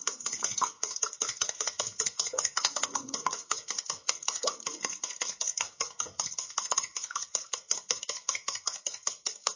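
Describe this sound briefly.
Metal spoon whisking four raw eggs in a stainless steel bowl: rapid, steady clinking of the spoon against the bowl with the slosh of the beaten egg.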